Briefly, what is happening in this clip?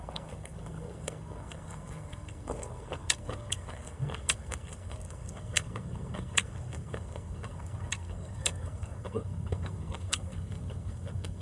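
Close-miked eating: chewing fried fish and rice, with frequent sharp crunches and wet mouth clicks, over a steady low hum.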